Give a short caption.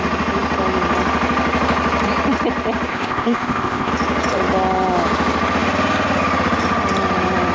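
Motorcycle engine running steadily at a low, even beat, with faint voices over it.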